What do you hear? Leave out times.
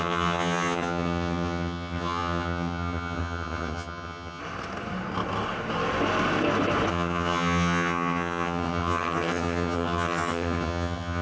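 Kubota tractor's diesel engine working under load as its front dozer blade pushes soil.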